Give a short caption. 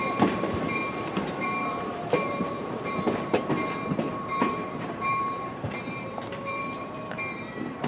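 Excursion train cars rolling slowly past, wheels clicking over the rail joints, with a thin steady squeal.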